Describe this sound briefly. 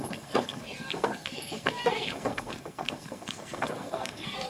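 Horse-drawn wagon moving slowly through dry corn stubble, faint: scattered knocks and rustles. Faint voices in the background.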